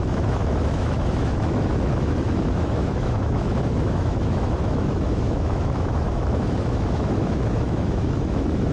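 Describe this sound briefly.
Steady wind noise on the microphone mixed with the tyre and road noise of a car cruising at about 100 km/h in strong wind. It is an even, low-heavy rush with no changes.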